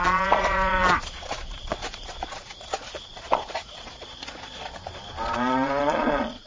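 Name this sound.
cow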